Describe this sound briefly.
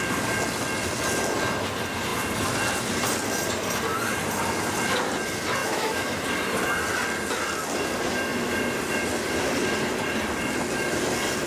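Double-stack intermodal container cars of a freight train rolling past, steel wheels running on the rails in a steady noise, with steady high-pitched tones over it.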